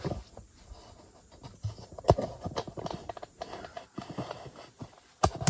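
Handling noise of a camera being carried and set in place: irregular clicks, knocks and rubbing, with a sharp knock midway and two knocks close together near the end.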